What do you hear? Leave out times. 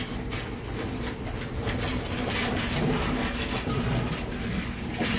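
Steady background noise of a shop interior: a low hum with faint, indistinct sounds now and then.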